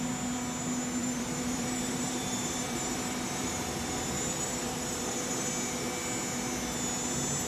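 5-axis CNC router running a program dry, not cutting: the spindle and machine run steadily, an even whir with a steady low hum and a faint high whine.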